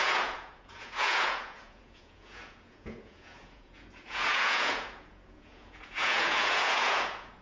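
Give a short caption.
A trowel scraping across the wall as tile adhesive is spread.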